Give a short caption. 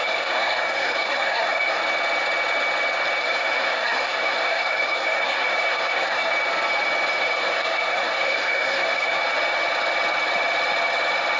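Sieg mini lathe running with its spindle turning a mild steel bar.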